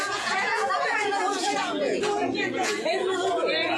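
Several people talking at once: overlapping chatter of voices throughout.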